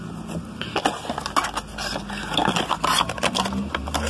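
Handling noise: scattered clicks, taps and plastic rustling as products are moved about in their packaging, busiest about two and a half to three and a half seconds in.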